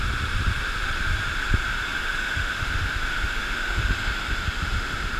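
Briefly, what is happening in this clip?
Steady rush of hot-spring waterfalls pouring into a pool, with irregular low rumbling underneath.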